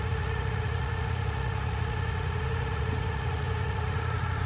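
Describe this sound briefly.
Fendt Farmer 2 tractor engine running steadily, driving the hydraulic log splitter.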